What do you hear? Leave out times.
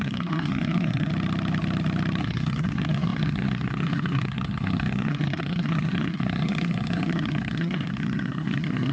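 A 1983 Yardman (MTD) garden tractor's engine running steadily while the tractor drives across grass, heard close from the seat.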